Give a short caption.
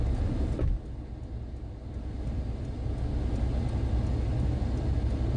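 Steady low rumble of a car's engine and tyres on the road, heard from inside the vehicle while driving.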